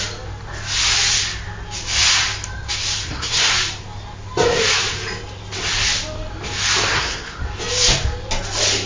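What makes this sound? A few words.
hiss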